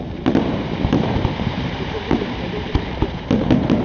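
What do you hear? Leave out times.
Aerial fireworks shells bursting close by in a rapid, irregular barrage of sharp bangs, several at a time in dense clusters, with a continuous low rumble and crackle between them.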